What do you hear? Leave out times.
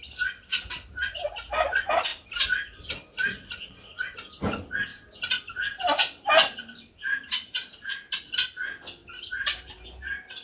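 Helmeted guineafowl calling.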